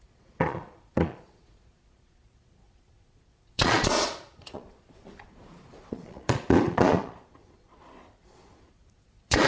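Wooden frame strips knocked and clattering on a workbench as they are set in place, then near the end one sharp shot from a pneumatic nailer firing into the frame corner.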